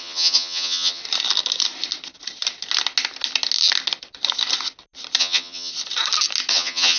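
Paper wrapper of a 2012-13 O-Pee-Chee hockey card pack being torn and crinkled open by hand: a run of crackling rustles with a short pause about five seconds in.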